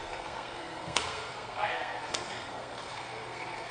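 Badminton rackets striking a shuttlecock during a rally: sharp cracks about every second and a bit, three of them, the loudest about a second in. They sit over steady arena ambience, with a short rising squeak around two seconds in.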